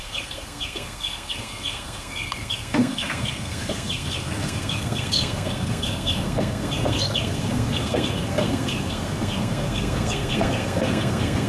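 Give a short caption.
A 12¼-inch gauge miniature train pulls out.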